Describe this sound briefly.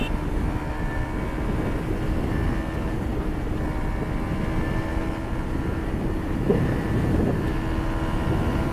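KTM Duke 250's single-cylinder engine running at a steady cruising speed under wind rush while riding.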